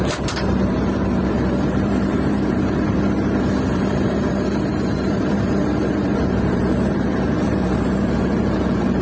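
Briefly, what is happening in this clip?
Sumitomo SH250 excavator's diesel engine running steadily under load while the arm and bucket work, heard from inside the operator's cab.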